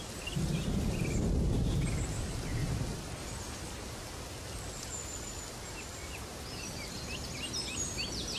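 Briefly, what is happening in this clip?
Background nature soundscape: birds chirping over a steady hiss.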